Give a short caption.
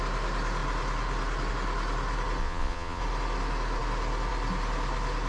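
DT-75 crawler tractor's diesel engine running steadily under load while dozing soil, heard loud from inside the cab.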